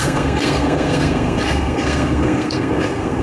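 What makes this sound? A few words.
chewing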